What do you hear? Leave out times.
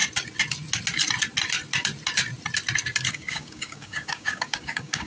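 Quick light clinks of a metal spoon striking the sides of a bowl while stirring.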